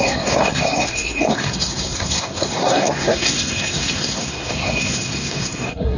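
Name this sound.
water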